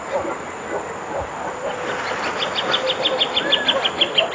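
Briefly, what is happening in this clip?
Plain thornbird singing: two runs of rapid repeated notes.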